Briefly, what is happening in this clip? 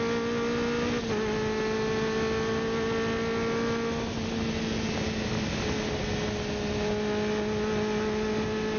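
Sports 2000 race car's engine heard onboard at racing speed.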